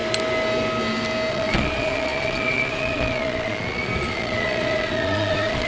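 Upright vacuum cleaner running over carpet, a steady motor hum with a higher whine that wavers slightly up and down in pitch. A couple of small clicks come through, one near the start and one just under two seconds in.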